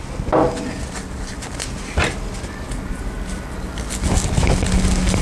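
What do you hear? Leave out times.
Packaging being unwrapped by hand from small bottles: scattered rustling and crinkling.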